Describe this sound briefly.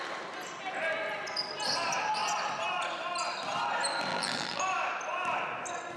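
Basketball game sounds in a school gym: a ball bouncing on the hardwood floor, sneakers squeaking as players run, and overlapping shouts from players, coaches and spectators, all echoing in the hall.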